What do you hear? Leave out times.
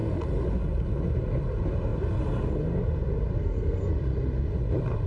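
Motorcycle riding along, its engine running steadily under loud, rumbling wind noise, with the engine pitch wavering slightly.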